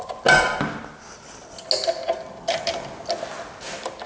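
Small metal clicks and clinks as a steel support bracket and its screw are fitted by hand to a belt grinder's frame. A sharp, ringing metallic clink about half a second in is the loudest, with lighter clicks near two seconds and near the end.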